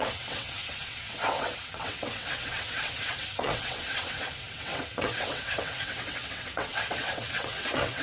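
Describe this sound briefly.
Onion-and-spice masala sizzling in mustard oil in a metal kadhai over a high gas flame, being fried down with a splash of water. A spatula scrapes and knocks against the pan again and again as it is stirred.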